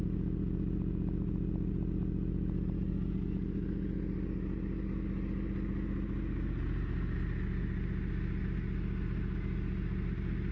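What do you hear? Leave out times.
Yamaha YZF-R1 RN32's crossplane inline-four engine, running through an Austin Racing slip-on exhaust, holding a loud, steady idle.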